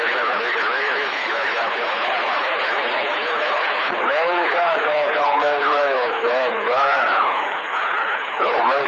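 A voice coming in over CB radio skip on channel 28 (27.285 MHz), heard through steady static hiss and hard to make out.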